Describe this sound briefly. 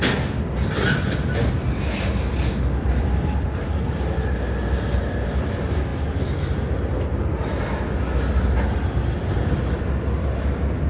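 Double-stack intermodal freight train rolling past.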